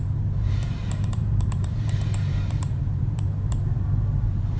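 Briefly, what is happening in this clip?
Computer mouse clicking a dozen or so times at an irregular pace, scrolling through a drop-down list, over a steady low hum.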